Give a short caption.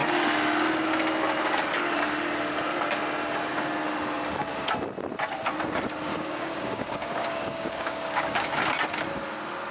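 JCB 8060 mini excavator's diesel engine running at working speed, its steady note wavering now and then as the machine is worked.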